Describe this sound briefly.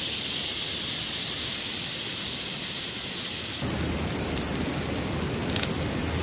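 A marinated block of meat sizzling on a hot iron griddle (Yokozawa teppan), the loud hiss starting as it is laid down.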